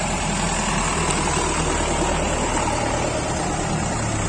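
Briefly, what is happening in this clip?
Engines and tyres of a convoy of SUVs driving slowly past one after another, over a steady low engine hum. The sound swells and fades several times as each vehicle goes by.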